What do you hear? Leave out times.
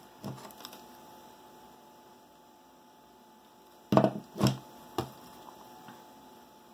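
A hot glue gun is set down on the work table.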